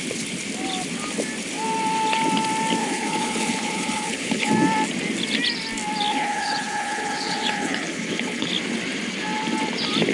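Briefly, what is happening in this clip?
A voice singing long, drawn-out held notes that slide down at their ends.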